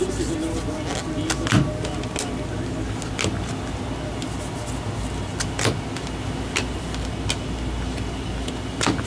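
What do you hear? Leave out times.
Baseball cards being flicked one at a time off a stack held in the hand.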